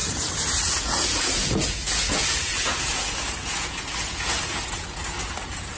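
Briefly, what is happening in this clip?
Aluminium foil being crinkled and pressed down over a roasting tray, a continuous crackling rustle full of sharp little crackles.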